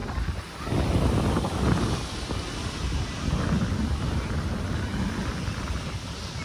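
Beach ambience: surf washing ashore and wind buffeting the microphone, with a low rumble. Faint voices of beachgoers come through now and then.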